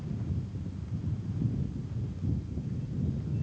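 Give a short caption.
Wind buffeting the camcorder's microphone: a loud, gusty low rumble that rises and falls throughout.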